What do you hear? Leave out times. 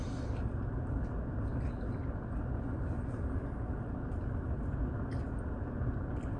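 Steady low rumble of a car cabin, the hum of the vehicle's engine or ventilation heard from inside, with a few faint clicks and mouth sounds of someone chewing a burger.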